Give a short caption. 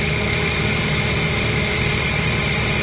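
Heavy diesel engine running steadily: a low, even drone with a steady high whine above it.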